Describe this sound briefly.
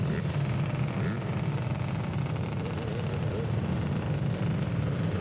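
Several dirt bike and four-wheeler engines running at once, a steady loud din of overlapping motors.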